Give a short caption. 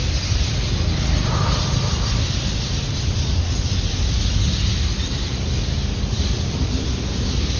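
A loud, steady, high-pitched chirring chorus that goes on without a break, an odd chirping that sounds like a chainsaw, over a low rumble of street traffic.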